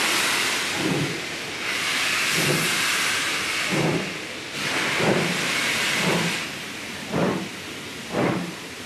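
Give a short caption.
Two steam locomotives double-heading a train as they pull away.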